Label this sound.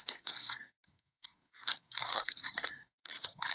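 candy wrapper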